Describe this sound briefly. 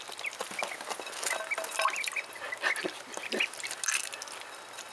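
Ducklings peeping in many short scattered calls while they paddle in a shallow dish of water, with light splashes and drips.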